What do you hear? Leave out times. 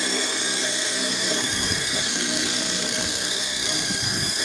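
Cordless DeWalt impact driver running at full speed, drilling a 6 mm hex-shank multi-material masonry bit into a 50 mm concrete paving slab.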